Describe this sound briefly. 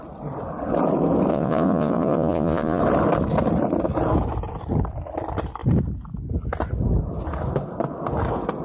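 Hard wheels rolling over pavement, as on a skateboard: a continuous rumble with frequent sharp clicks and knocks.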